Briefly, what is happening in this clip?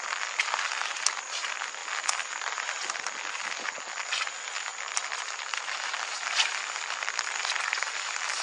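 Steady rain falling, an even hiss dotted with scattered sharp ticks of drops, with a thin high steady tone above it.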